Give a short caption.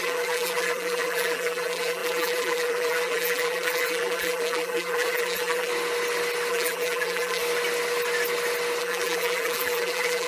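A steady machine hum with a constant mid-pitched tone over an even hiss, unchanging in level.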